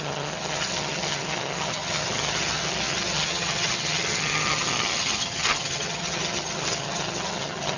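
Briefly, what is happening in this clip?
Masport petrol rotary lawn mower running steadily.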